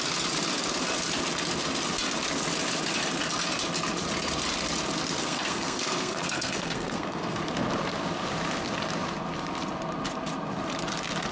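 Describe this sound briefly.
Wood pellets pouring into a pellet smoker's hopper: a dense rattling hiss of many small clicks.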